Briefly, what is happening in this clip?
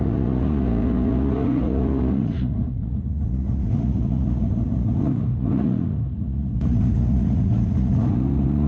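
Drag race car engine running in the cabin, revs rising and falling several times.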